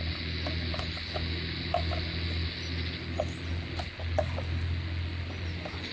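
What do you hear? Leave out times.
Small sharp clicks and taps of needle-nose pliers and a tiny metal door handle against a PVC model cabin door.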